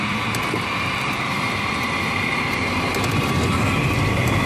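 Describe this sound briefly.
Radio communication ambience between voice transmissions: a steady hiss of static over a low rumble, with a few faint clicks.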